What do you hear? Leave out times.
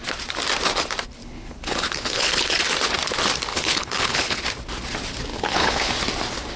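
Paper wrapping around a potted plant being unfolded and pulled off by hand, crinkling and crackling in irregular rustles.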